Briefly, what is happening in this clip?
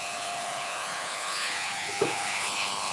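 Corded WAHL Pet-Pro electric pet clipper running with a steady buzz as it shears a small dog's long coat short, a 6 mm guide comb fitted.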